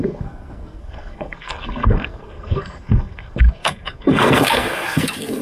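Scattered knocks and thumps on a small fishing boat's hull and deck as a barramundi is brought alongside and netted, with a brief rush of splashing about four and a half seconds in.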